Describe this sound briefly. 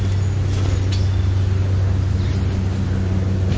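A steady low mechanical hum with several overtones, like a running motor or engine, under a few faint short bird chirps from feeding starlings.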